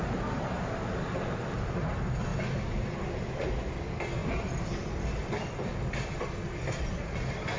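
Passenger train running, heard from inside a coach at the window: a steady rumble with irregular wheel clicks over rail joints. Near the end the sound cuts out for a moment and comes back as a louder steady noise.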